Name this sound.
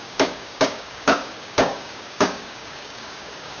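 cleaver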